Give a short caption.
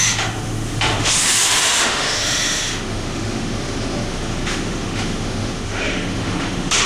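Cordless drill running in about five short bursts, each whining up in pitch as it spins up, with a few sharp metal knocks before and after.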